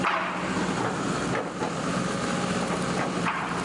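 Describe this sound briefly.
Heavy excavator engine running at a steady hum, with scattered metallic clanks and knocks from the bucket and work.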